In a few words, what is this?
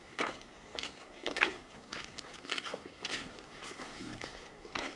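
footsteps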